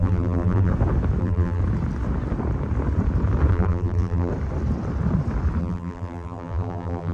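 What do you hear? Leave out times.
Wind buffeting the microphone over the steady noise of a city street with traffic.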